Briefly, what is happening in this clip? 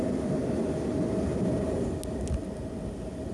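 Loaded Eaos open coal wagons of a heavy freight train rolling past.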